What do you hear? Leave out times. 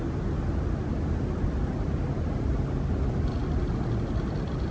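Steady low rumble of a moving vehicle.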